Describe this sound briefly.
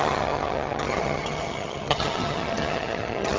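Badminton rackets striking a shuttlecock during a rally: a few sharp cracks.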